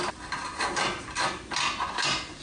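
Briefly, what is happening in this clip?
Small steel gears and parts of a Nylint Traveloader toy clicking and clinking against its powder-coated steel frame as they are fitted by hand.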